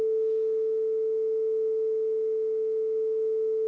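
Steady 440 Hz test tone played from a calibration test tape on a NAD 6155 cassette deck. The deck's speed is adjusted to within a fraction of a hertz of the correct pitch.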